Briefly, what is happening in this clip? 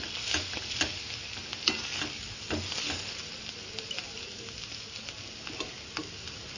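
Mashed spiny gourd sizzling as it fries in oil in a metal wok, while a ladle repeatedly scrapes and presses it against the pan to mash it down. The frying hiss is steady, with frequent short scrapes and clicks of the ladle throughout.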